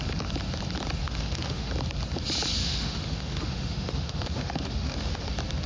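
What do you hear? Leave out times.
Steady rain, with many drops crackling close to the microphone over a low rumble.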